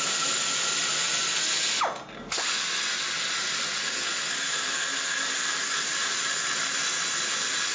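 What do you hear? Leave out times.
Die grinder with a carbide cutter running steadily at high speed, cutting metal inside a big-block Chevy cylinder head's exhaust port to grind out the hump in the port wall.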